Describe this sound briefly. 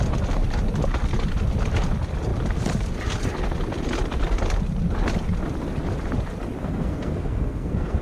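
Wind buffeting an action camera's microphone during a mountain-bike ride down a rocky trail, a loud low rumble with many sharp clicks and rattles from the bike going over stones.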